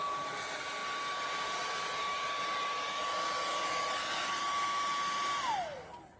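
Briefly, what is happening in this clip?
Hand-held hair dryer running with a steady high whine and rush of air.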